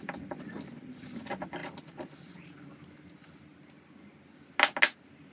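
Light clicks and rustling as an old rechargeable battery pack is pulled out of a device's plastic battery compartment by hand, with two sharp clicks close together near the end.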